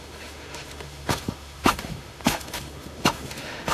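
A steel spade is kicked into packed soil and levered back. About five sharp scrapes and clicks come as the blade cuts through the dirt and grit.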